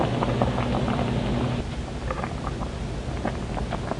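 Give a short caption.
Pot of pasta water at a boil in a stainless saucepan, bubbles popping in small irregular clicks and crackles.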